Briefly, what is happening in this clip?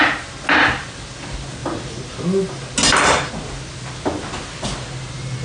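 A kitchen knife chopping on a wooden cutting board.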